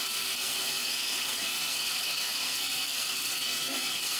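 Water running steadily from a sink tap.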